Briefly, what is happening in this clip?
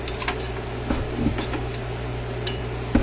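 Scattered light clicks and taps of small mechanism parts as the record player's idler wheel is worked into place under the platter by hand, over a steady low hum.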